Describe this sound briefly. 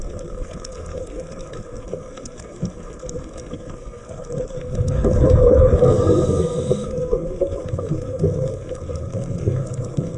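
Underwater sound on a scuba dive.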